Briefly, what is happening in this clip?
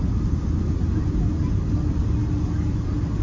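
Loud, steady low rumble inside the cabin of a Boeing 777-200 airliner as it lands, engine and airflow noise.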